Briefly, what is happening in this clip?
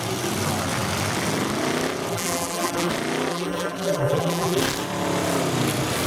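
Full-size demolition derby cars' engines revving and running together, with metal-on-metal crashes now and then.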